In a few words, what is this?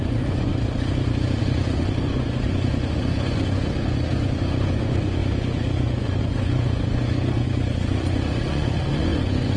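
motorcycle engine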